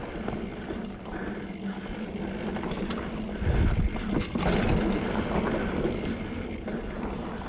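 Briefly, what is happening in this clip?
A 2020 Specialized Fuse 27.5+ mountain bike ridden along a dirt singletrack trail: steady tyre and drivetrain rolling noise with chain rattle, broken by a few louder low thumps over bumps.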